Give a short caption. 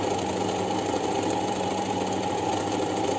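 Janome 393 sewing machine running steadily at constant speed, a steady motor hum with fast needle-mechanism noise. It is stitching a decorative pattern stitch (selector on F) at full zigzag width.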